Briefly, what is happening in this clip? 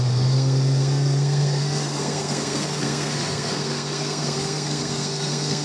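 Jeep engine running under way as the jeep drives along.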